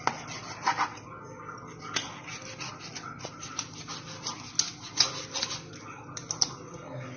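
Kitchen knife cutting and scraping raw chicken meat off drumstick bones on a wooden cutting board: irregular short scrapes with a few sharp taps of the blade.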